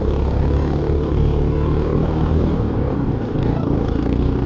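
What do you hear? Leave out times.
Go-kart engine heard onboard, its note falling and rising as the revs change through the corners.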